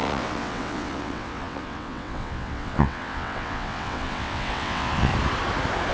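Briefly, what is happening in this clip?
Road traffic.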